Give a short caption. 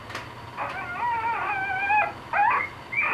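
Three-day-old puppies whimpering and squealing: a thin, wavering cry.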